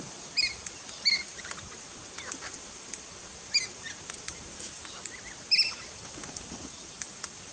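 Parrots at a backyard feeder giving short, sharp calls, about five of them, the loudest a little before six seconds in, over a steady high hiss and scattered faint clicks.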